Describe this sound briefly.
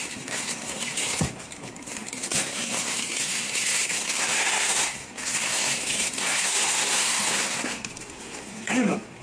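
Thin plastic shrink-wrap being peeled and torn off a cardboard box, crinkling and crackling in long stretches with short pauses between them.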